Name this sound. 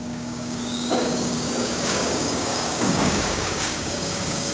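pet dryer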